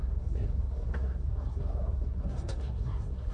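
Steady low rumble from a passenger ferry's engines heard inside the cabin, under indistinct voices of people nearby.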